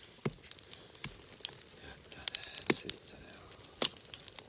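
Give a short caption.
Small wood fire crackling, with irregular sharp pops and snaps as the flames catch on the kindling sticks.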